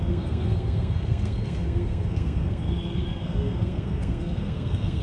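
Steady low rumbling background noise, with no distinct event.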